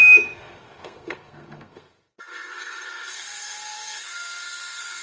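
A short, loud, high beep, then after a brief pause the countertop blender's motor starts and runs steadily, blending mango and orange juice.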